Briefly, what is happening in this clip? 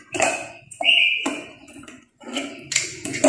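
Clear plastic jar with a red screw cap being handled and unscrewed.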